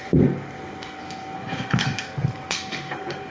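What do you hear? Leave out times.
Handling noise as the camera is picked up and moved: scattered clicks, rubbing and knocks.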